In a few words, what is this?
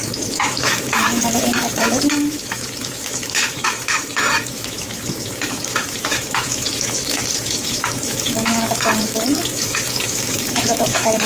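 frying food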